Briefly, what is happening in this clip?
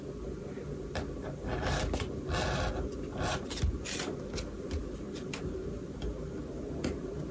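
An edge beveler shaving the edge of dyed veg-tan leather: short scraping strokes at uneven intervals.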